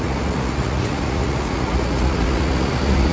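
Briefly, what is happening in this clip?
Rumbling noise of a train standing at a station platform, slowly growing louder.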